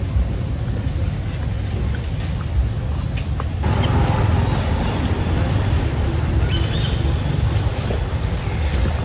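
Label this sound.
animal call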